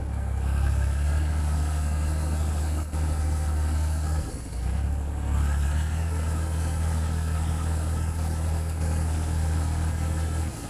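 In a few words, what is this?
truck engine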